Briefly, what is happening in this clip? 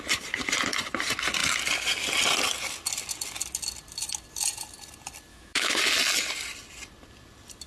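Foil tea pouch crinkling and dry loose tea rustling as it is scooped out with a wooden spoon.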